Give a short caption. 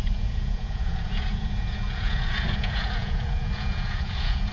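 Wind rumbling on the microphone, with the faint, intermittent whine of a radio-controlled rock crawler's electric motor and gears as it climbs over rock.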